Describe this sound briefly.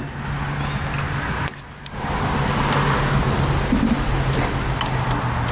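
Briggs & Stratton riding-mower engine running steadily at idle, freshly started.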